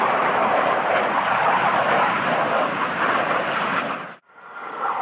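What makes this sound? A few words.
jet aircraft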